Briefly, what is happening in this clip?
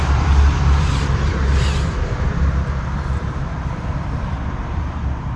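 A low engine rumble that slowly fades.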